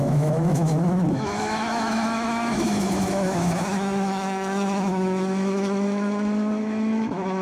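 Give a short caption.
Rally cars' engines at full effort. First a Ford Fiesta RS WRC's turbocharged 1.6-litre four-cylinder holds high revs with a couple of steps in pitch as it approaches.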